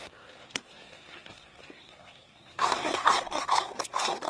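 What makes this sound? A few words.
ladle stirring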